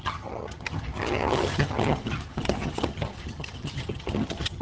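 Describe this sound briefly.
Miniature pinscher puppies' claws clicking and pattering irregularly on a vinyl floor as they run and play.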